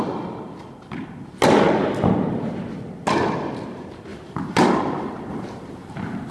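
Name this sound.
tennis ball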